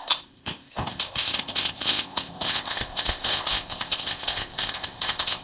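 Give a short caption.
Cebora Snap-MIG welder's arc on steel angle iron: a few sharp pops as the arc strikes and stutters on starting.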